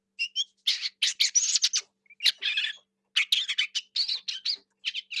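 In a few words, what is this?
lesser whitethroat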